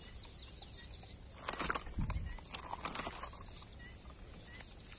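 Freshly landed snakehead fish thrashing and flapping as it hangs from the fishing line, in two short bouts of slaps and rustles about two and three seconds in. A steady high insect drone runs underneath.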